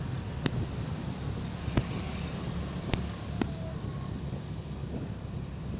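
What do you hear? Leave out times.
Motorcycle engine and road noise from riding in traffic, with wind buffeting the microphone. About five sharp cracks sound at scattered moments.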